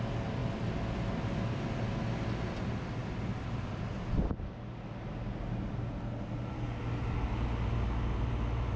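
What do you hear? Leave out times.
Vintage window air conditioner running: a steady low compressor hum under the rush of the fan.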